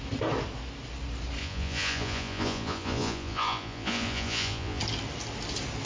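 Kitchen utensils and dishes clinking and knocking, about seven short sharp clinks with the loudest about half a second in, over a low steady hum.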